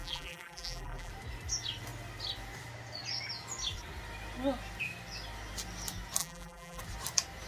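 Small birds chirping repeatedly with short, falling chirps, over a faint steady hum. Near the end come a few sharp clicks as the knife works on the fish on the wooden log.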